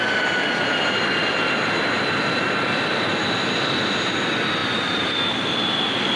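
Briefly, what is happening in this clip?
Jet engines of a Douglas DC-8 jetliner running.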